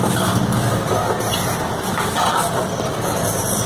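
Knife scraping and tapping lightly against the side of an aluminium baking tin as it loosens the edges of a steamed dhokla, a few faint scrapes over a steady low hum.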